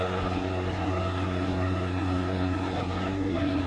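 Tractor diesel engine running loudly and steadily, with a deep low hum and a slight shift in pitch late on.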